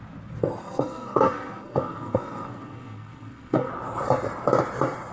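Hands mixing and kneading minced-meat dimsum filling with flour in a metal pot, giving irregular soft knocks against the pot, with a louder bump near the end.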